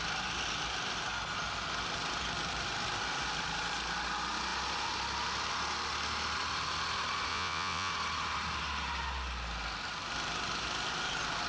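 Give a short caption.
Go-kart engine running at speed, heard from on board the kart. It runs loud and steady, its pitch sagging and rising again a couple of times, with a low rumble that comes and goes underneath.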